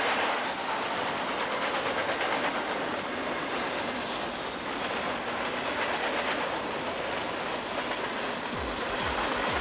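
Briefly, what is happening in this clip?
Diesel-hauled freight train's cars rolling past.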